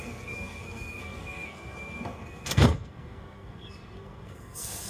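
Passenger train's door-closing warning tone sounding steadily and high, then the sliding doors slam shut with one sharp, loud bang about three seconds in.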